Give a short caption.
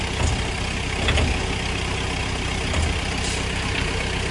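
Heavy diesel engine of a dump truck running steadily.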